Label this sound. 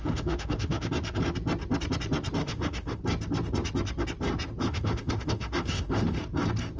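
scratch card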